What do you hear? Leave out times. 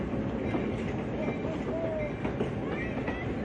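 Passenger train rolling past, its wheels clattering over the rail joints.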